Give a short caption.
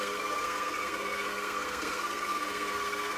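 Electric stand mixer running at a steady speed, a constant motor hum, as it mixes a batch of cookie dough.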